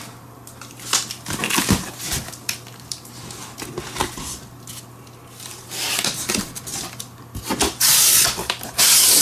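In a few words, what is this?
box cutter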